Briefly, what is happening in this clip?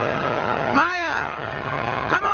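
Youth basketball game in a gymnasium: a basketball bouncing on the hardwood floor and sneakers squeaking several times as players cut and stop, over the chatter of spectators' voices.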